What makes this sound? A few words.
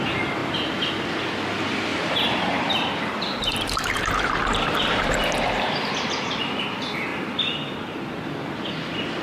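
pouring liquid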